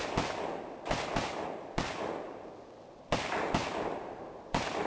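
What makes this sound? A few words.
rifle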